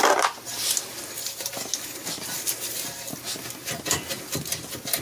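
A sharp metallic clatter near the start, then light metal clicks, taps and scrapes as a rear disc-brake caliper is handled and worked loose from its bracket.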